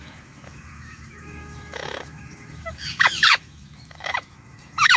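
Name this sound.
parrot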